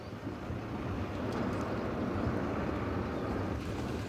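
Military helicopter running on the apron: a steady, dense engine and rotor rumble.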